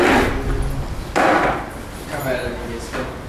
Rynek Kosciuszki, Bialystok, Poland - skaters